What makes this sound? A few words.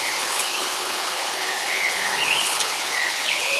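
leaf litter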